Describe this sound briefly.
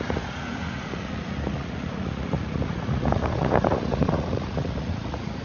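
Road traffic noise heard from a moving bicycle, with wind buffeting the microphone.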